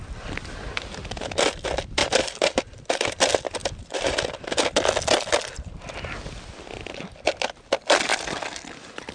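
Ice crunching and cracking as a hand breaks up and clears the crust of ice that has frozen over an ice-fishing hole. The crunches come in irregular clusters, with pauses in between.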